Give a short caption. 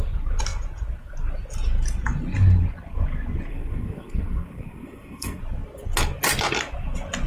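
Hands handling small parts and cables inside an opened laptop: scattered clicks and light taps of plastic and metal.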